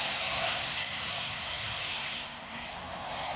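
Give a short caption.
Manganese dioxide–aluminium thermite burning slowly in a clay flower pot.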